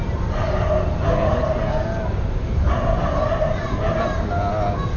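Repeated wavering animal calls, in phrases of about a second each, over a steady thin high-pitched whine.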